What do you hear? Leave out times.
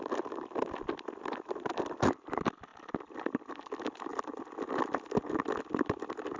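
Underwater sound inside a submerged fish trap where a swarm of Chinese minnows is feeding, played sped up: a steady watery hiss with many small clicks.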